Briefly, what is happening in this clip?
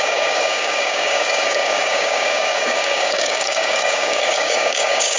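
Small plastic parts-organizer drawers being pulled and pushed and small jewelry pieces handled: scattered light clicks.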